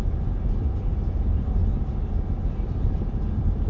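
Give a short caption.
Steady low rumble of a car driving along a road: engine and tyre noise with no sharp events.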